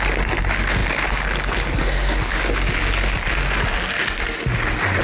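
Plastic wrapping crinkling and rustling as it is handled and pulled off a boxed wireless microphone receiver.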